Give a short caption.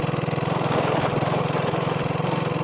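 Motorcycle engine running steadily while riding, with a constant low rumble and a steady hum.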